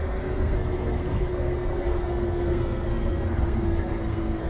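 MTR East Rail Line R-Train, a Hyundai Rotem electric multiple unit, running, heard from inside a passenger car. A steady low rumble of running noise carries a whine that sinks slowly in pitch.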